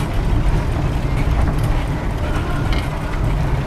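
Wind buffeting the microphone of a camera riding on a moving bicycle: an uneven low rumble, with a few faint rattling clicks.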